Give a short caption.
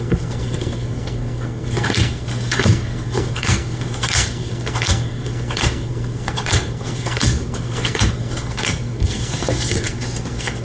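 Sharp clicks and taps of trading cards being handled and set down on a table.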